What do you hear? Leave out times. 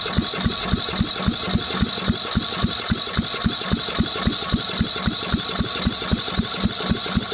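Briggs and Stratton 19.5 hp Professional Series engine cranked by its electric starter.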